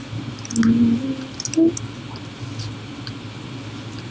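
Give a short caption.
Sparse, faint clicks and taps from computer input devices against a low steady hum.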